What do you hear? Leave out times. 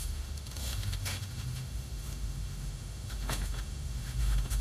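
A gas push lawn mower being wheeled over grass and handled.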